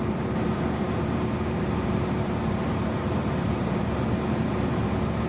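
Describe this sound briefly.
Steady drone of a Cessna light aircraft's piston engine and propeller in level cruise flight, with a constant rush of airflow.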